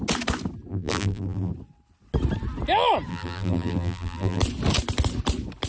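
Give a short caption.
A flock of snow geese calling overhead.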